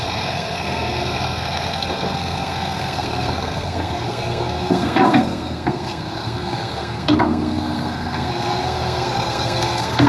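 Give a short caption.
Kobelco SK120 hydraulic excavator's diesel engine running steadily as it digs and piles wet mud.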